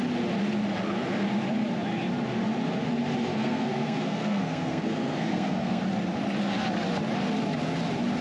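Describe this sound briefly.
A field of non-wing sprint car engines running at racing speed on a dirt oval, heard from beside the track as one loud, continuous, steady engine sound that overloads the microphone.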